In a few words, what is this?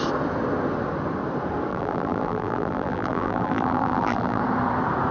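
road vehicle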